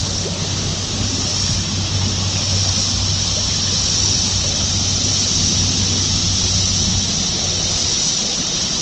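Steady creekside ambience: a continuous high-pitched insect chorus over the flow of shallow creek water.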